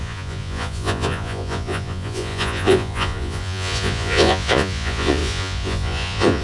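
Rubber hose and wiring being handled and pulled down by hand: scattered light clicks, knocks and rubbing, the sharpest about two and a half seconds in and again near the end, over a steady low hum.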